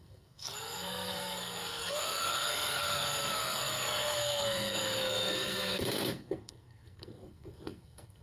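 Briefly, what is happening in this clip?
Cordless screw gun driving a screw into a TV's back panel.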